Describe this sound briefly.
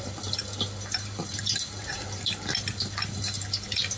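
Cat eating dry kibble: a run of faint, irregular crunches and clicks as it chews, over a low steady hum.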